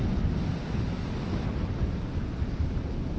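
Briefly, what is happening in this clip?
Strong wind buffeting the microphone over rough surf breaking on a shingle beach: a steady rushing noise.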